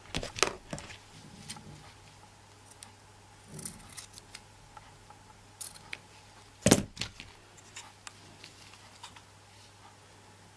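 Scattered small clicks, taps and rustles of hands handling ribbons and small metal craft tools on a table, with one sharper knock about seven seconds in.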